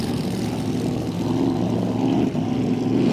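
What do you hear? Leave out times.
Supercharged alcohol-burning engine of a flatbottom K boat racing at speed.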